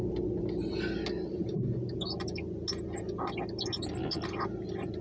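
Crackling, bubbling interference from the XTRONS IN99MTVPL head unit's DAB radio, heard over a steady low hum: irregular clicks and blips instead of a clean station. It is a horrible interference that shows the DAB tuner is still receiving but not decoding cleanly. A single knock comes just under two seconds in.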